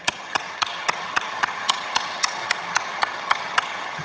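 Audience applauding, with sharp single claps standing out at a steady pace, a little under four a second, over the general clapping.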